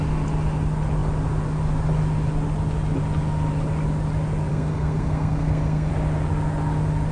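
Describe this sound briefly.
Electric bow-mount trolling motor running with a steady hum.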